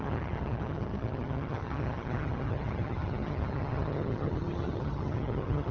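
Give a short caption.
Steady low rumble of road traffic and construction-site noise, with no single event standing out.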